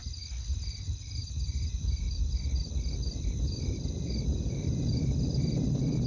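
Crickets chirping in an even pulsing rhythm, a few chirps a second, in a night soundscape. A low rumble builds up beneath them over the last few seconds.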